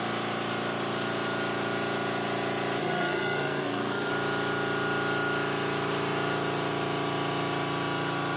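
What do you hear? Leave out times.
Park Industries Saber 5-axis CNC bridge saw cutting a stone countertop slab, its blade running wet: a steady machine whine over a hiss.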